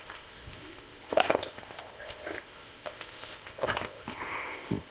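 Close-miked swallows of tea from a mug: several short gulps about a second apart.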